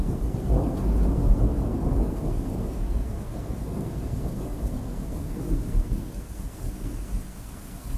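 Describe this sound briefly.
Heavy rain falling steadily with thunder rumbling in several long, rolling swells.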